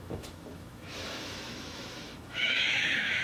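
A woman breathing audibly as she flows through a yoga vinyasa: a softer breath about a second in, then a louder one about two and a half seconds in.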